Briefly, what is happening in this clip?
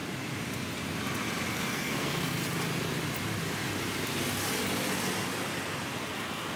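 Steady street traffic noise, a constant hum of passing road vehicles.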